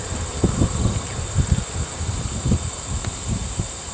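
Outdoor field ambience: a steady, high-pitched chirring of insects, with a few soft, irregular low thumps.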